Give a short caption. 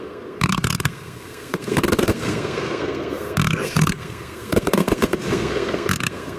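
Elite Event Box Palm Battery W-105 consumer firework cake firing, its shots bursting into crackling stars.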